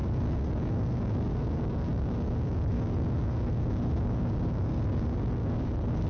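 Boeing 737-800's CFM56-7B turbofan engines at takeoff climb power, heard from inside the cabin over the wing: a loud, steady low rumble with a constant hum running through it.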